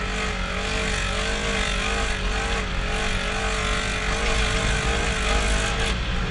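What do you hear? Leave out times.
Polaris RZR side-by-side engine running under way, its pitch rising and falling as the throttle changes.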